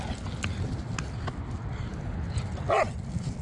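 A dog gives one short, loud bark about two and a half seconds in, during rough play with other dogs, over a steady low rumble with a few faint clicks.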